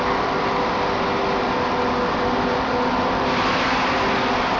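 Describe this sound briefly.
Industrial handling machinery running in a factory hall.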